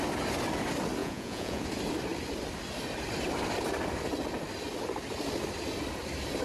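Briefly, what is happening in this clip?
Freight train rolling past, its wheels clattering steadily over the rail joints.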